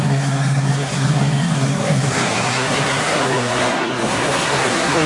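Two monster truck engines running loud at the start line, a steady drone, then revving hard as the trucks launch and race side by side about two seconds in.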